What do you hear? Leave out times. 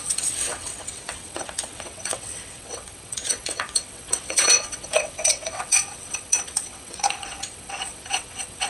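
Metal on metal: a steel intake adapter plate being fitted over the bolts at a motorcycle cylinder head's intake port, giving irregular clinks, clicks and light scrapes in bursts.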